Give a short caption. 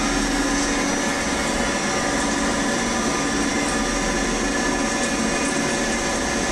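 Vertical machining centre running a program dry, in the air above the workpiece: a steady machine whir and hum with no cutting.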